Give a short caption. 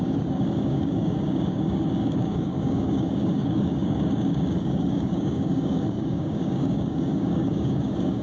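Steady low hum inside a Boeing 767-300's cabin from its jet engines at low thrust while the airliner taxis, with no spooling up.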